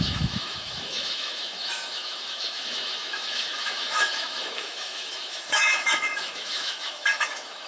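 Birds chirping faintly in the background, with one short, loud call about five and a half seconds in.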